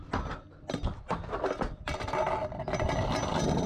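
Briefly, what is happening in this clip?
Hard wooden scooter wheels, cut from hardwood flooring with no urethane, rolling over concrete with a loud, rough rumble.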